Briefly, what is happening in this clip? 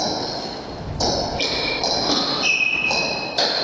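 Table tennis rally: the ball clicking off the bats and bouncing on the table in a quick, continuous run of sharp ticks, each with a brief high ping.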